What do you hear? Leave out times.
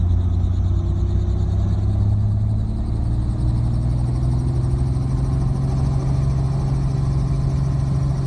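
Helicopter engine and rotor running, heard from inside the cabin while it sits on the ground before take-off.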